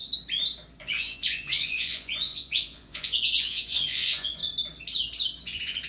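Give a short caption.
Caged European goldfinches, Siberian and parva races, singing together with a Raza Española canary: a dense, continuous twittering of rapid high chirps and trills.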